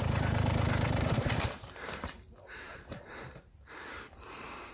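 KTM enduro motorcycle's single-cylinder engine running with a low, even beat, then cutting out abruptly about one and a half seconds in, leaving only faint knocks.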